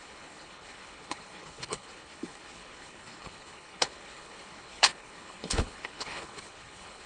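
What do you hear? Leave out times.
Wooden jigsaw puzzle pieces clicking and tapping against each other and the table as they are picked up and fitted, about a dozen irregular sharp clicks.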